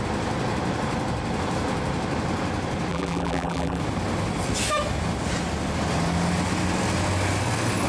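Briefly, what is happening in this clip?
A 2011 NABI 40-SFW transit bus with a Cummins ISL9 diesel and ZF Ecolife six-speed automatic transmission, heard from inside while under way: the engine pulls.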